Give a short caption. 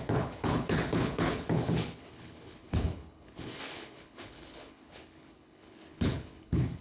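Packing noises.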